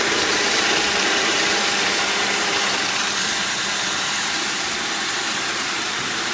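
iRobot Roomba robot vacuum running: a steady whirring hum of its fan and brush motors, with a few faint steady tones in it, getting slightly quieter over the stretch.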